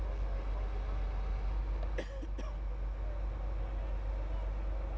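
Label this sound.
vehicle engine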